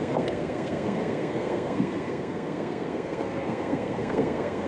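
Sea water washing and lapping around a small boat with wind on the microphone, a steady wash broken by a few light clicks.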